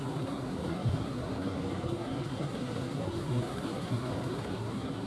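Engines of several motorised wooden fishing boats running as they push through breaking surf, a steady rumble mixed with the wash of waves.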